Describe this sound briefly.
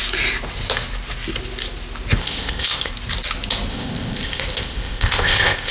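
Stampin' Seal tape runner rolled along a narrow strip of designer paper to lay adhesive.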